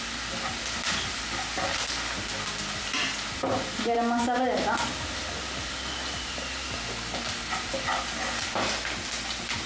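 Chopped onion, garlic and ginger sizzling in oil in a nonstick pan, with a spatula stirring the masala and clicking and scraping against the pan several times.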